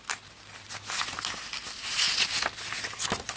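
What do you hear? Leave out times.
Pages of a small paper booklet being handled and turned: paper rustling with several sharp clicks.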